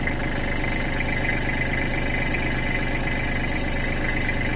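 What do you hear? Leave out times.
Kubota L2800's three-cylinder diesel engine running steadily while the front-end loader's bucket is curled back under hydraulic power, with a higher hum over the engine note.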